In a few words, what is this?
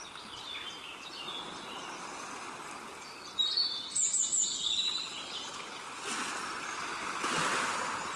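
birds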